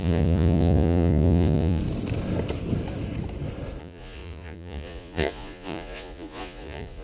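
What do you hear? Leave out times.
Mountain bike riding fast over a cross-country course, with wind rushing on the microphone and tyre rumble.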